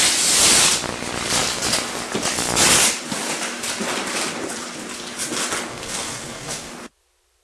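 Wrapping paper and tissue paper rustling and tearing in crackling bursts, cutting off abruptly near the end.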